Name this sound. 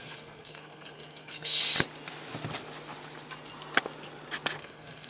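cat toy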